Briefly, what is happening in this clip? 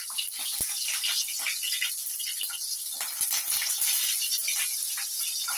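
Pork frying in hot oil in a wok: a steady sizzle with scattered crackles and pops.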